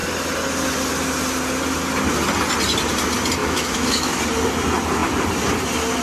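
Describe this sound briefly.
Tata Hitachi EX215 excavator's diesel engine running steadily as the machine works, a constant low hum with occasional faint clicks and clatter.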